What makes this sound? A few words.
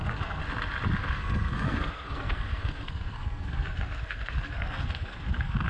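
siren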